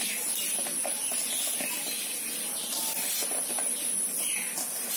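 A hand tossing cut raw mango pieces with ground spice powder in a steel bowl, giving a few soft rustles, over a steady high insect trill.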